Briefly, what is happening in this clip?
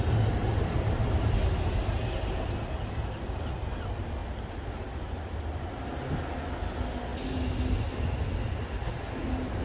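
Wind buffeting a smartphone microphone on the upper deck of a moving heritage double-decker tram, over the tram's running rumble.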